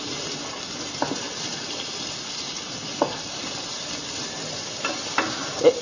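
Pancetta and pork jowl (barbozzo) sizzling in oil in a frying pan, a steady hiss, with a few light knocks of a knife slicing beef fillet on a cutting board, more of them near the end.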